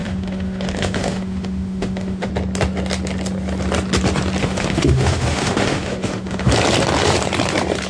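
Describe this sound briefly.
Plastic packaging crinkling and rustling irregularly as a poly mailer bag and small clear plastic bags are handled and opened, over a steady low hum.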